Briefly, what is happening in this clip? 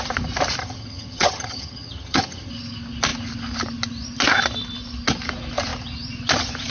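A blade chopping bamboo shoots.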